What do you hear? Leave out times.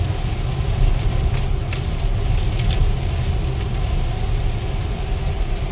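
Cabin noise of an electric Tesla Model X driving on a wet highway: a steady low rumble of tyres on the road with a hiss of water spray, and no engine sound.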